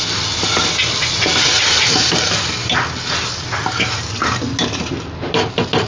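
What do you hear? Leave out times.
Wooden spatula scraping and knocking ghee-roasted vermicelli and coconut around a nonstick pan.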